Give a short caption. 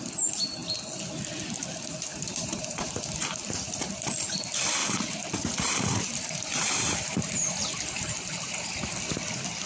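Small forest brook trickling steadily with snowmelt.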